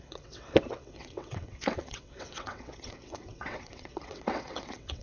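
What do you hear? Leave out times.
Close-miked eating: irregular chewing and crunching as mouthfuls of rice, sweet-soy chicken and petai beans are eaten by hand, with short sharp crackles and clicks scattered throughout.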